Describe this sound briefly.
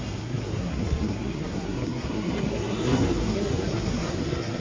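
Surf breaking and washing over the jetty rocks just below, with wind blowing on the microphone.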